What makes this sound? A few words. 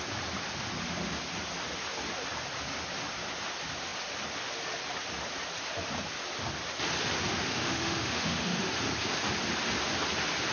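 water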